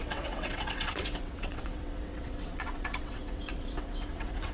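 Screwdriver turning out small screws from an Amiga 500 Plus motherboard and its metal shield plate: faint, irregular light clicks and ticks, with a sharper click about a second in.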